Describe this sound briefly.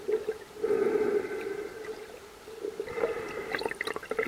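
A snorkeler's breathing through a snorkel heard with an underwater camera.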